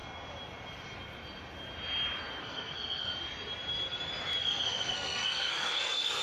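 F-16 fighter jet flying in low, its turbofan engine giving a steady high whine over a rushing noise that grows louder as it nears.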